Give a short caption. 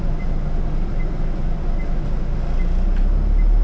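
Scania city bus under way, its diesel engine and road noise running steadily as heard from the driver's seat.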